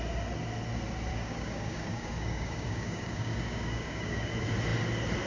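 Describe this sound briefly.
Yokohama Municipal Subway Blue Line train pulling out of the station. Its traction motors whine, rising steadily in pitch as it accelerates, over the rumble of wheels on the rails.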